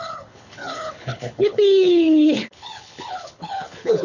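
German Shorthaired Pointer puppy, about five weeks old, whining: a few short whimpers, then one long, loud whine about two seconds in that falls slightly in pitch, and a few faint whimpers near the end.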